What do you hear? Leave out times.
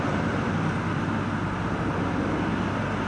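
Bell 206 JetRanger helicopter flying past: the steady whine of its Allison 250 turboshaft over a low rotor rumble, the whine wavering slightly in pitch as it moves.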